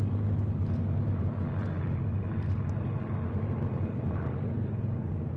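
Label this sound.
propeller aircraft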